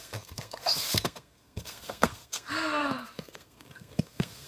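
Corrugated cardboard shipping box being opened by hand: flaps bent back and rubbed, with scattered light scrapes, rustles and knocks.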